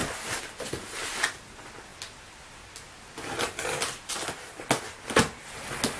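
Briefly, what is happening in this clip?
Packing tape being peeled and torn off a cardboard box, with the cardboard handled and knocked.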